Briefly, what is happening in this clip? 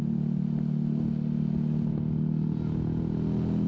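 A small motorcycle's engine running under way, recorded on the bike itself, its pitch rising and falling as the throttle changes.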